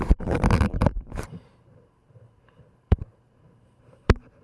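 Handling noise: loud rustling and scraping for about the first second and a half, then two sharp clicks a little over a second apart.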